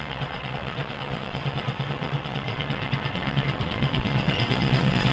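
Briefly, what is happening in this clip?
Steam locomotive, an LMS 8F 2-8-0, working a passenger train and approaching, its running growing steadily louder.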